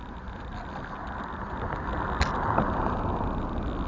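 Bicycle riding noise: tyres rolling on the road with wind on the microphone, a rushing noise that swells in the middle, with a single sharp click about two and a half seconds in.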